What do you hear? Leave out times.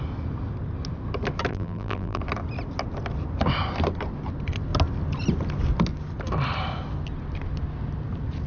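Irregular knocks, clicks and short noisy bursts aboard a fishing kayak, over a steady low hum.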